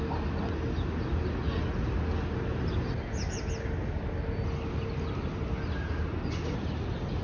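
Outdoor city ambience: a steady low background hum with a few faint bird chirps about three seconds in. The background grows louder just before the end.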